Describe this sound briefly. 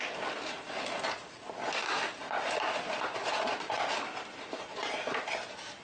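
Whole wheat flour being scooped by hand from a paper flour bag with a measuring cup: the paper bag rustling and utensils scraping and clinking against plastic cups and a bowl, in an irregular run of small knocks and scrapes.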